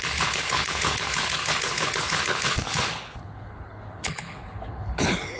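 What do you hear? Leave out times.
Solenoid-triggered paintball marker on a remote-controlled turret firing: scattered single shots.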